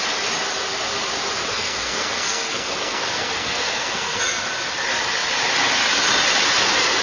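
Lionel O-gauge toy trains running on three-rail track: a steady rolling rumble of metal wheels and motors that swells as a steam locomotive and its tender pass close by, then cuts off abruptly near the end.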